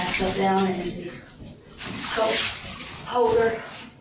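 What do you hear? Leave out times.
A bathtub being scrubbed by hand with Ajax cleanser and bleach.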